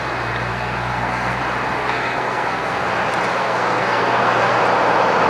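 Pickup trucks on the road, one towing a horse trailer, approaching and passing: a steady low engine hum with tyre noise that grows gradually louder as they come close.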